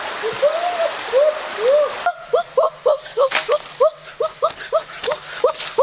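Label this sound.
animal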